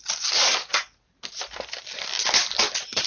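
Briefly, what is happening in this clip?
Plastic toy packaging crinkling and crackling in bursts as a Tech Deck fingerboard package is handled and opened.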